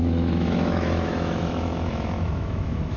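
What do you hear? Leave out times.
Wind rushing over a camera carried on a moving bicycle.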